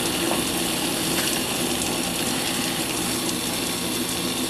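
Electric gooseneck kettle heating water toward the boil: a steady hiss and rumble.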